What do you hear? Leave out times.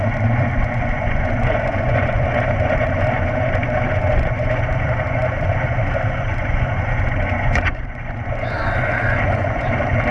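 Small go-kart running steadily as it drives around the track, heard from on board the kart, with three short dips in the sound.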